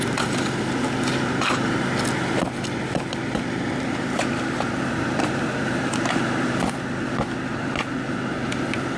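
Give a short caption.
An AR-15 magazine being handled.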